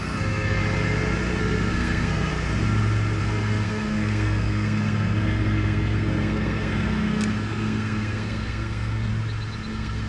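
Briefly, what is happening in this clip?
Lawn mower engine running steadily.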